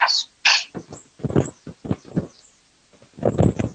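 Chalk on a blackboard: two quick scratchy strokes within the first second, writing an equals sign, then a few faint taps and a short, louder noise near the end.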